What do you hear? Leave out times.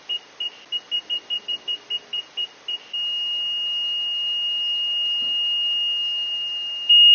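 Small piezo buzzer powered by a homemade lime-juice battery, giving a high single-pitched beep. It comes first in irregular short bursts.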